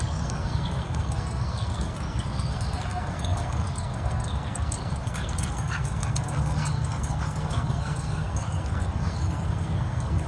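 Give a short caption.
Two dogs playing keep-away around a tree: faint whines, with light rustling and ticking of dry leaves and twigs under their paws, over a steady low rumble.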